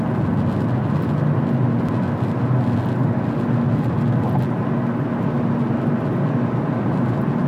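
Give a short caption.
Steady road and engine noise inside a car's cabin while driving on a highway: a constant rumble with a low hum.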